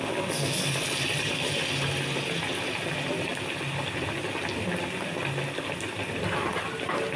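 Battered tempe slices frying in hot oil in a wok: a steady sizzle with scattered small pops, and one sharper pop or tap near the end.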